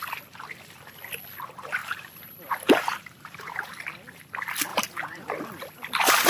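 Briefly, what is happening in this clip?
Feet splashing and sloshing through shallow floodwater in a run of wading strides.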